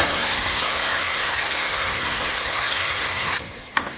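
Battered green banana pieces deep-frying in hot oil in a kadai: a steady hiss of sizzling oil. It drops quieter near the end, where a few light clicks come from a wire skimmer in the pan.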